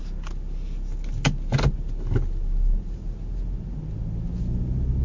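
Ford Mustang's 3.7 L V6 and road noise heard from inside the cabin as the car drives slowly, a low steady hum that gets a little louder near the end. A couple of sharp knocks come about one to one and a half seconds in.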